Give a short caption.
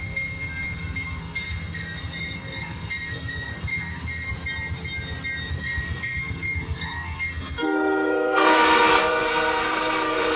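An Amtrak GE Genesis diesel locomotive pulls out with a steady low engine rumble that slowly grows louder.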